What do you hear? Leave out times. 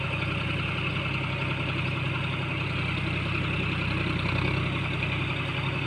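John Deere tractor's diesel engine running steadily as it tills a wet field, growing louder as the tractor comes closer.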